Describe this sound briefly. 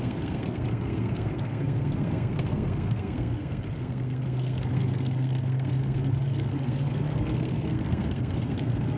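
A car engine heard from inside the cabin while driving across a snow-covered lot, under a constant rush of tyre and wind noise.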